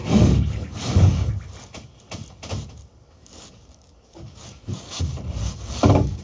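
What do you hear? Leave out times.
Plywood deck panels being shifted and dry-fitted on a boat's wooden frame.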